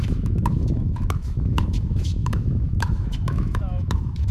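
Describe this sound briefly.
Pickleball paddles striking a plastic ball during doubles play.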